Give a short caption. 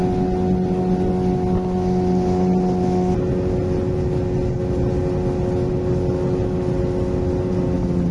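A small motorboat's engine running at a steady cruising speed under way.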